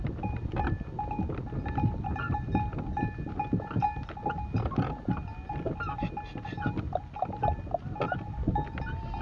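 Camel cart moving through sand behind a flock of sheep: continual knocking and creaking of the wooden cart and harness, with a steady ringing tone that keeps breaking off and a few bleats from the flock.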